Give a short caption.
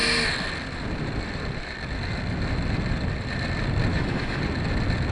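Wind rushing past the GWS Slow Stick's airframe.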